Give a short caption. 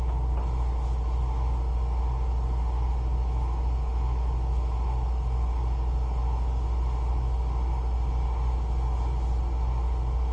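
Shop air compressor running: a steady low drone with a fast throbbing beat underneath.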